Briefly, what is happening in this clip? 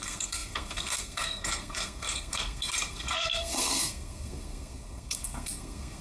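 Small metal parts clinking and tapping as a motorcycle head steady bar and its bolts and washers are fitted to the bracket by hand.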